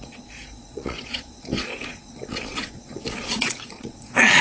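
A person drinking water from a plastic bottle: a few soft swallowing gulps, then a short, loud breath out about four seconds in.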